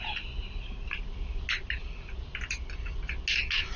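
Light, irregular clicks and scrapes of plastic parts as the thumbscrews of a PolarPro Katana handheld drone tray are screwed back together by hand, about a dozen small ticks in all.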